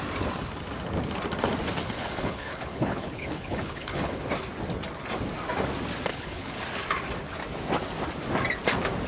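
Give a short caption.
Close handling noise of coin packaging: cardboard boxes and a presentation case rubbed, slid and turned over by a bare and a cotton-gloved hand, with frequent small clicks and taps over a steady background hiss.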